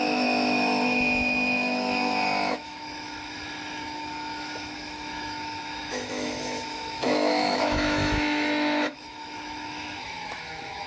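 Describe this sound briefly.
Bench electric motor spinning a sanding drum on its shaft, running with a steady whine.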